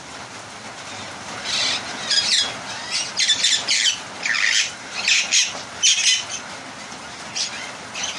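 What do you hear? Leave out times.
Parrots in a rain-wet aviary.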